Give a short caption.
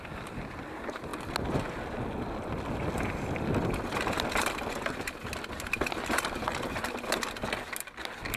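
Full-suspension mountain bike (2014 Giant Trance) descending a rocky dirt trail: knobby tyres rolling and crunching over dirt and stones, with constant irregular rattles and knocks from the bike over rough ground, and wind buffeting the microphone.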